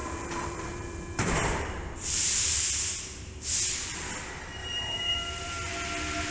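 Paris metro line 4 MP89 train at the platform: the door-closing buzzer sounds, then the train doors and platform screen doors slide shut with a knock about a second in. Two loud hisses of air follow, then the train's motor whine starts and slowly rises as it pulls away.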